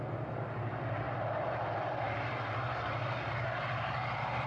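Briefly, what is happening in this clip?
Diesel locomotive hauling a passenger train, its engine running with a steady low drone.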